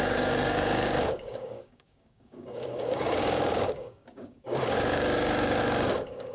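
Electric domestic sewing machine stitching a seam through layered cotton quilt pieces in three steady runs with brief stops between them, the middle run quieter. A few light clicks follow the last run near the end.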